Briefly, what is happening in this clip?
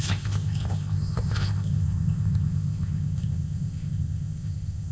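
Bare feet wading in shallow muddy water.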